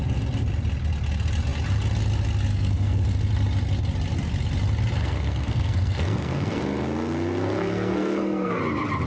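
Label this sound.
car engine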